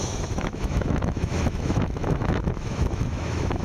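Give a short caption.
Wind buffeting the microphone on the open deck of a tour boat under way, over the rumble of the boat and water rushing past the hull.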